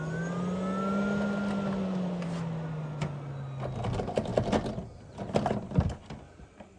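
Fan-Tastic roof vent fan's motor humming as its knob is turned. The hum rises in pitch, then eases down and stops about four seconds in. A few sharp knocks and clicks follow.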